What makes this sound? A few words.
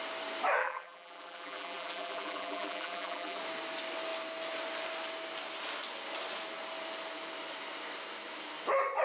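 vacuum cleaner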